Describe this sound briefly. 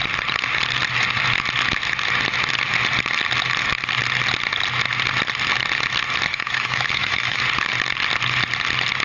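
Car driving on a rain-soaked road in a tropical storm, heard through a GoPro's housing mounted outside on the car: a steady rush of wind, rain and tyre spray with a constant patter of drops and a low steady hum underneath.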